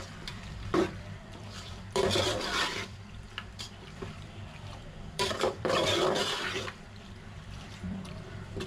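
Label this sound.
spoon stirring pot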